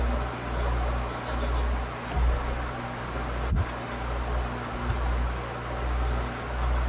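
Pencil scratching on sketchbook paper in short strokes, faint, with a single low thump about halfway through over a soft, slowly pulsing low rumble.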